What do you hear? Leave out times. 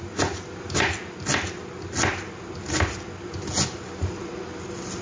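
Chef's knife chopping red onion on a cutting board.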